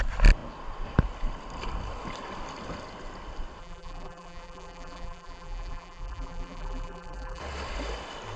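Seawater splashing and streaming off a fishing net as it is hauled by hand out of the sea at the side of a boat, with a couple of sharp knocks about half a second in.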